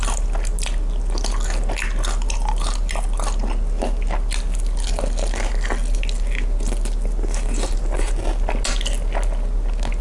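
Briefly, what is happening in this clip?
Close-miked biting and chewing of sauced fried chicken: a dense run of crisp crackles and wet clicks.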